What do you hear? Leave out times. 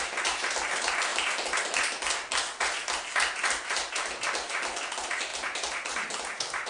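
Audience applauding.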